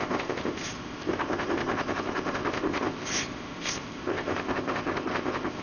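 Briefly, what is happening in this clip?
A copper penny scraping the coating off a paper Mega Crossword scratch-off lottery ticket: four bursts of quick back-and-forth strokes with short swishes between them.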